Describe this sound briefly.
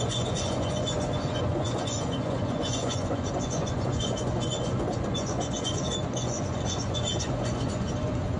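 CAT tracked excavator's engine and hydraulics running steadily while the machine travels over crushed stone, its steel tracks clanking and squealing.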